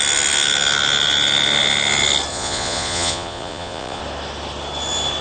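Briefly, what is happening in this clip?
Table saw with a two-blade dado head cutter cutting finger-joint slots through two wooden boards at once.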